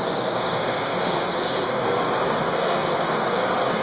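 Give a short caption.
Glassblower's hand torch burning with a steady hissing rush as it heats glass on a glass lathe.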